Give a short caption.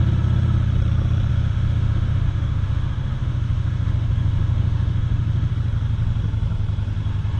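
Cruiser motorcycle engine running steadily at low speed, a continuous low rumble heard from the rider's seat.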